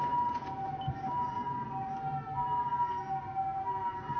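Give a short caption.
Car road and engine noise while driving, falling away as the car slows.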